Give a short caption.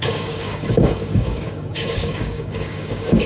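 Fork mixing cake batter in a stainless steel mixing bowl, with scattered clicks and scrapes of metal on metal.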